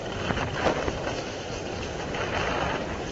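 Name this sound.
skis on snow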